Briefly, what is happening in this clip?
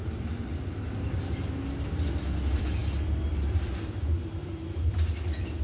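Iveco Urbanway city bus heard from inside the passenger saloon while driving: a steady low rumble of engine and road, with the engine pitch climbing as the bus accelerates and easing back down later, and occasional knocks and rattles from the bodywork.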